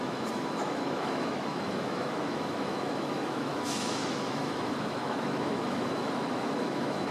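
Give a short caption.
Electric trains standing in a station, running with a steady hum and rumble.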